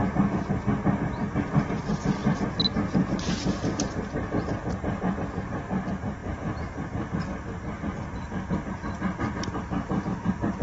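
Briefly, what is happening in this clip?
Steam locomotive working under steam, its exhaust beating in a rapid, regular chuff that swells and eases slightly as it passes.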